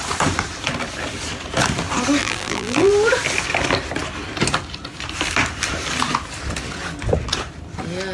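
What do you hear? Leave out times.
Cardboard pizza boxes being handled and their lids flipped open on a table, a run of sharp knocks and scrapes, with short vocal sounds in between.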